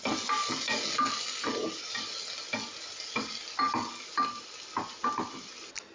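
Chopped onions frying in oil and ghee in an open pressure cooker, stirred with a spatula: a light sizzle under repeated scrapes and knocks of the spatula against the metal pot, about two a second, some ringing briefly. A sharp click near the end, then the sound stops.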